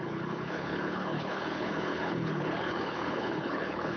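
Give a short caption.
Honda Pop 110i's small single-cylinder four-stroke engine running while the bike is ridden on a dirt track.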